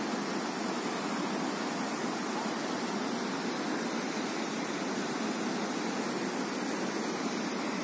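Brown floodwater rushing out through the open sluice gates of a dam and churning in the basin below: a steady, unbroken rush of water.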